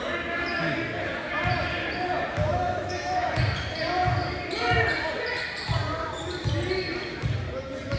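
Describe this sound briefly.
Basketball dribbled on a hardwood gym floor during a game, repeated bounces echoing in a large gym over the talk of the players and the watching crowd.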